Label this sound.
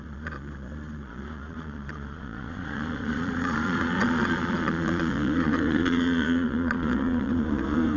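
engine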